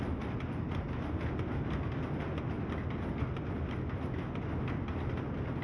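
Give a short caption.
Shuttle powerlooms weaving, a dense, steady mechanical clatter of many rapid knocks from the shuttles and beating reeds.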